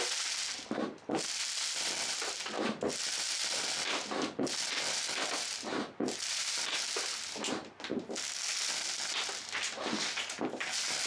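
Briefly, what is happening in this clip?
Homemade air gun firing long rapid-fire streams of BBs: a steady rush of air over a dense, irregular clatter of pellets striking the cardboard and plastic-wrapped target.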